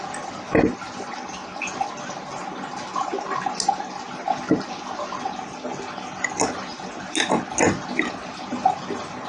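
Sharp clicks from a fiber-optic cleaver being handled as a fiber core is clamped in it for cutting. There is one loud click about half a second in, a few single clicks, and a quick run of three clicks between six and a half and seven and a half seconds in, over a faint steady hiss.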